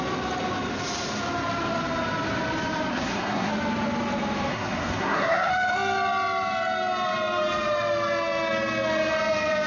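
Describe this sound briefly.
Fire truck's mechanical siren. It first winds slowly down.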